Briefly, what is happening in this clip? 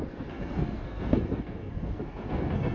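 Steam train hauled by LMS Jubilee Class 45699 'Galatea' rolling slowly over the pointwork: wheels rumbling and clattering over the points and crossings.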